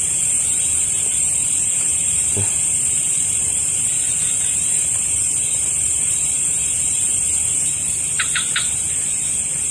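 Steady high-pitched chorus of night insects, unbroken throughout. About eight seconds in come three quick, short chirps.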